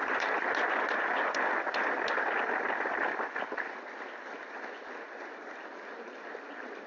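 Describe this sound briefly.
Audience applauding.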